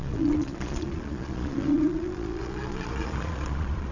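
Dualtron Thunder 3 electric scooter riding over pavement: a steady low rumble of tyres and wind, with the hub motors' whine rising in pitch from about one and a half seconds in as the scooter speeds up.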